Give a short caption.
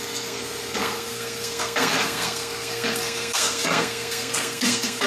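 Restaurant clatter.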